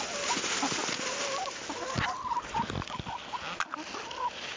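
A small flock of brown hens clucking softly in a run, many short low calls overlapping, with two sharp clicks, one about halfway through and one near the end.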